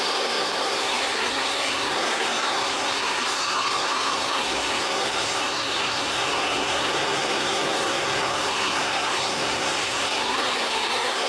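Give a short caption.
Table saw ripping a rough-cut board lengthwise, its pitch sagging and recovering as the blade is loaded, over a steady shop vacuum drawing the dust.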